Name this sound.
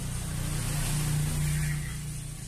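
dove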